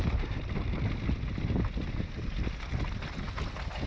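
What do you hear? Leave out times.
Mountain bike descending a rough, rocky trail at speed, its frame and parts rattling and its tyres crunching over dirt and stones, with wind rushing over the microphone.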